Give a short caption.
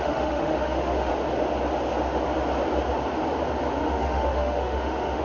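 Brasília Metro series 1000 electric multiple unit running at speed, heard from inside the passenger car: a steady, loud rush of wheel and running noise with a low rumble underneath.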